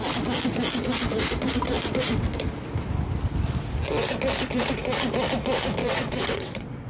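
Hand-held trigger spray bottle squirting onto leaves over and over, each pull a short hiss, in quick runs with a pause in the middle.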